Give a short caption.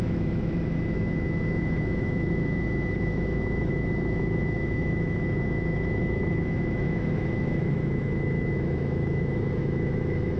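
Helicopter in flight, its engine and main rotor running steadily: a constant heavy drone with a thin, steady high whine above it.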